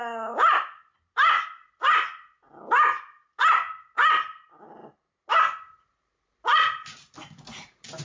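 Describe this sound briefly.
Pomeranian barking: short, sharp, high barks in quick runs of two to four, repeated again and again.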